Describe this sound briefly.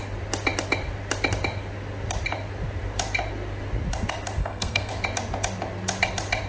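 RC plane's electric motor running its propeller at throttle with a steady whine.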